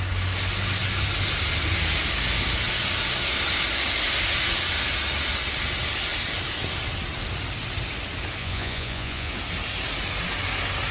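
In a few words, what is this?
rain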